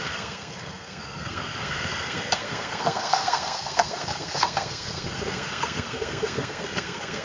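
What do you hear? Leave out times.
Dump truck's diesel engine running while its hydraulic tipper bed rises and soil slides out of the bed, with scattered knocks of falling earth and stones.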